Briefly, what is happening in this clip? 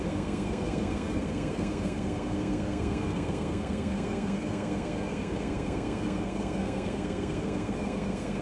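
Steady machine hum and rumble, unchanging throughout, with a few faint steady tones over it.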